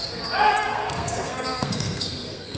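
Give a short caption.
Basketball game sounds in a gym: a basketball bouncing and thumping on the hardwood court, with players' and spectators' voices calling out, all echoing in the large hall. A few short, high squeals cut through.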